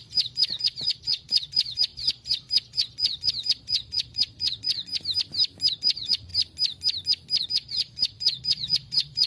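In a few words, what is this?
prinia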